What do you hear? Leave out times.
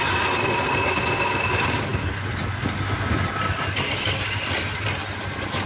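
Wood lathe running with a steady low hum while a hand-held turning chisel cuts the spinning wooden workpiece.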